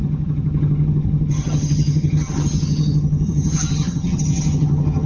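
Action-film soundtrack played loud through a 5.1 home-theatre amplifier and speakers, heard in the room: a dense, fast-pulsing low rumble like vehicle engines. Brighter hiss and clatter come in about one and a half seconds in.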